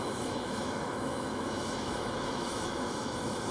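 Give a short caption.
Aircraft engine running steadily at close range: a loud, unbroken rushing noise with a few steady high tones.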